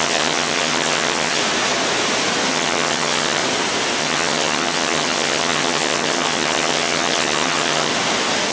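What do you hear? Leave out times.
Heavy rain falling steadily: an even, unbroken hiss of a downpour, with no thunderclaps.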